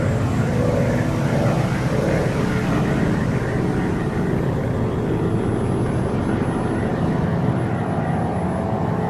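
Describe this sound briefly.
A steady, low droning rumble, like an aircraft engine heard at a distance, running without a break.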